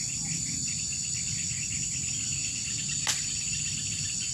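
Steady chorus of insects such as crickets, several high-pitched tones held together with a faint pulsing beneath, and one sharp click about three seconds in.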